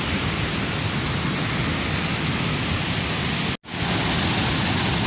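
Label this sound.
water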